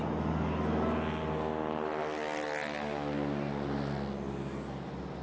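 Single-engine Zlin aerobatic propeller plane's engine droning overhead, its pitch shifting as it manoeuvres through tumbles.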